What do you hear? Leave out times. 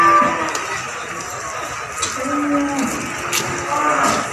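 Cattle mooing.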